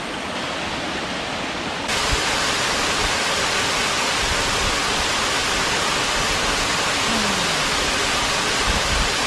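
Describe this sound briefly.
Waterfall pouring into a pool: a steady, dense rush of falling water.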